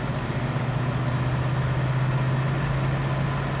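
Big-block V8 of a 1971 Chevrolet Chevelle SS heard from inside the cabin, running at a steady engine speed: a low, even drone that neither rises nor falls.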